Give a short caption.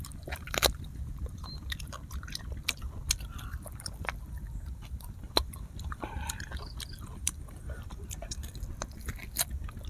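Close-miked chewing and biting of grilled duck: many short sharp clicks and smacks of mouth and teeth, scattered irregularly over a low steady rumble.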